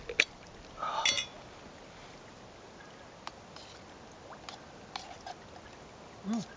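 Metal camp cookware clinking, with a louder clatter about a second in, then a spoon stirring and tapping lightly inside a small metal cooking cup of chili.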